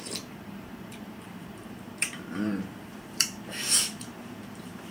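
A person eating a spoonful of shaved ice: a few small, sharp clicks and smacks from the mouth and spoon, with a short hummed "mm" about halfway through.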